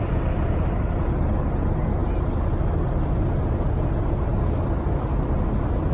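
Steady road traffic on a busy city avenue, a continuous wash of passing cars and buses with no single vehicle standing out.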